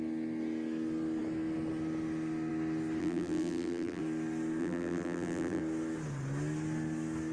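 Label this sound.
outboard motor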